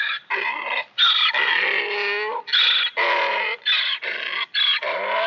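Donkey braying: a run of hee-haw calls, higher breathy notes alternating with lower honks, broken by short gaps.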